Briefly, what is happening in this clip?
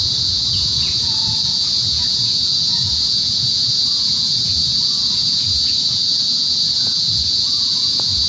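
Steady high-pitched chorus of insects: one unbroken drone with no pulses, over a faint low rumble of wind or handling.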